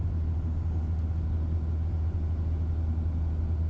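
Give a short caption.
Leyland Olympian double-decker bus running along the road, heard from inside the saloon.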